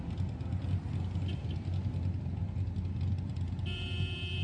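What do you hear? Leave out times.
Car horns honking in runs of short repeated toots over the steady low rumble of a line of idling car engines.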